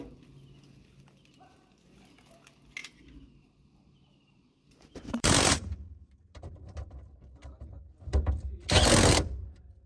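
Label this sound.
power drill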